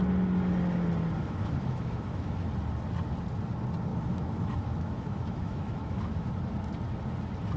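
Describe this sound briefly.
Inside the cabin of a 2018 Honda Accord Sport with its 1.5-litre turbocharged four-cylinder.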